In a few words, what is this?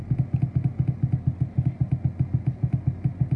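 engine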